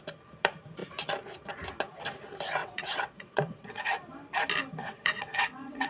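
A spoon beating thick rice and chana dal batter in a metal pot, scraping and clicking against the pot's sides in quick, irregular strokes.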